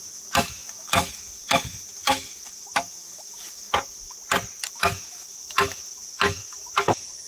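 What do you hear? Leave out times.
A hand tool striking over and over.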